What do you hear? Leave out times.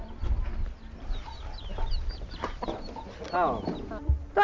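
Domestic chickens clucking in a yard.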